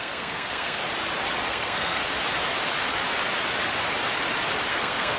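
Fast-flowing floodwater rushing through a street: a steady, even rush of water noise.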